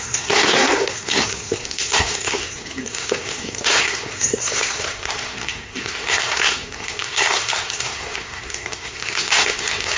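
Gift-wrapping paper crinkling and rustling in irregular bursts as a dog noses and pulls at a wrapped present.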